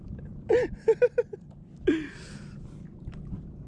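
Short wordless voice sounds from people on a boat: a few quick syllables about a second in and another brief, breathy call near the middle, over a low steady rumble with a few faint clicks.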